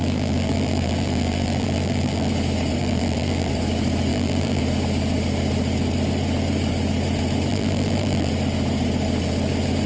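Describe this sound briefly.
Supermarine Spitfire and P-51 Mustang V-12 piston aero engines idling on the ground, propellers turning: a loud, deep, steady drone.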